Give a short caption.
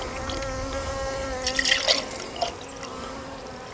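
Sugar syrup pouring from a plastic jug into glass mason jars, a steady liquid splash as each jar fills. Honeybees hum steadily underneath.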